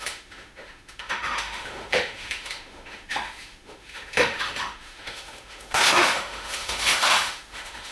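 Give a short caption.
Packing being pulled and cut off new steel exhaust headers: irregular crinkling and tearing of plastic wrap and cardboard, broken by several sharp knocks.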